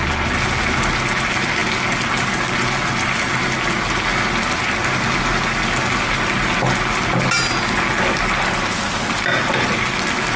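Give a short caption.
Thick red split lentil dal bubbling steadily in a stainless steel saucepan on a gas burner. A metal ladle knocks against the pan now and then.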